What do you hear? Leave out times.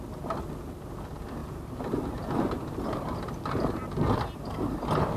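Car rolling slowly over a cobblestone street: a low rumble broken by irregular knocks and rattles as the tyres go over the stones.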